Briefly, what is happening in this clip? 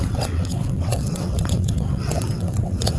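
Small metallic clicks and scrapes of a Leatherman Crunch locking-pliers multitool being worked open in one hand.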